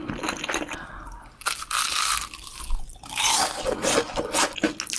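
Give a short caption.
Close-miked ASMR eating sounds: crunching bites and chewing of a crisp seaweed-wrapped roll with stretchy cheese inside.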